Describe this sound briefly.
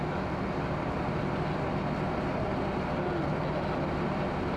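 Steady low hum of an idling vehicle engine, running evenly over a wash of street noise.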